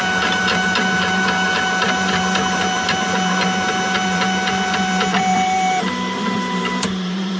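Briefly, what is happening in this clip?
Stepper motors of a homebuilt Prusa i3 3D printer driving its axes during a G28 auto-home.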